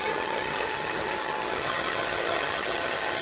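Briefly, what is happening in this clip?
Handheld air blower running steadily, pushing wet fluid acrylic paint around a canvas.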